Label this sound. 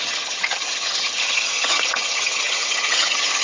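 frying fish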